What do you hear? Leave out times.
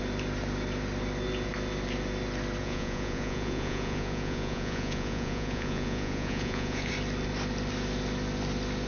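A steady low hum, with a few faint, sharp clicks and taps scattered through it from a fox terrier pouncing and snapping at soap bubbles on a rug.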